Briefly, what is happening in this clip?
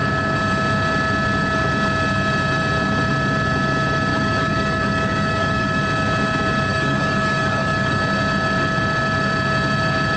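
Helicopter running steadily in flight: a constant low drone with several fixed high whining tones above it.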